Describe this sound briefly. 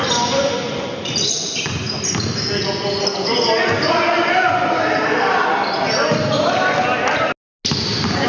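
Live sound of a basketball game in a gymnasium: the ball bouncing on the hardwood court amid players' voices, echoing in the hall.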